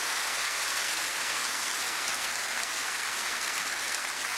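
A large audience applauding: a steady, sustained round of clapping from many hands in a big hall.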